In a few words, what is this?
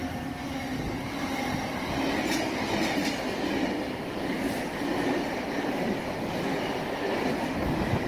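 freight train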